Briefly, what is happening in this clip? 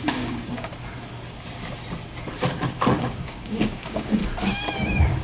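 Kittens meowing repeatedly, short high-pitched calls that rise and fall, with scattered knocks from the kittens' play and a steady low hum.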